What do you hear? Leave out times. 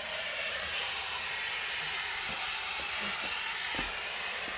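Gas brazing torch flame hissing steadily as it heats the pipe joints at a refrigerator compressor, with an uneven low rumble under the hiss.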